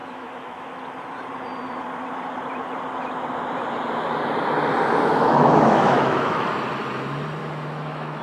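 A motor vehicle driving past on the road: its tyre and engine noise grows slowly louder, peaks about five and a half seconds in, then fades.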